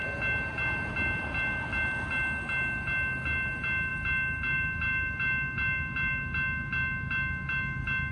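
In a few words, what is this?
crossing bell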